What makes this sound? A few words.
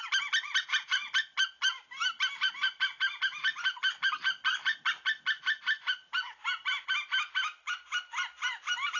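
eagle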